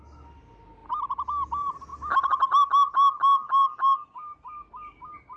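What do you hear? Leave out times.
Zebra dove (perkutut) singing.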